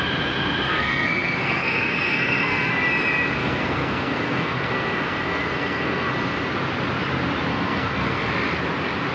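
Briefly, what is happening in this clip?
São Paulo Metro Line 5 Frota P metro trains running at the station platform: a steady loud rumble of wheels on rail.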